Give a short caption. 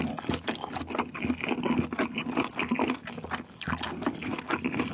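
Close-miked chewing of a mouthful of kielbasa sausage: wet, squishy mouth sounds with a dense run of small clicks and smacks.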